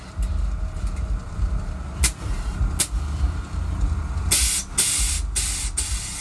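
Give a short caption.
Chevy Astro van's air-bag suspension letting out long bursts of hissing air as it shifts the van side to side, three main bursts with many short sharp clicks between them, over a steady low rumble.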